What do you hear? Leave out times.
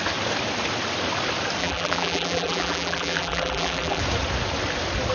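Steady rush of water running and splashing over rocks in a stream below a waterfall.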